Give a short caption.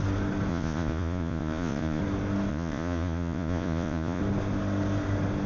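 Motorboat engine running steadily at an even pitch.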